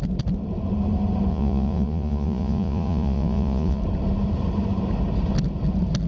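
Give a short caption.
Steady rumble of wind and tyre noise picked up by a GoPro riding on a moving road bike.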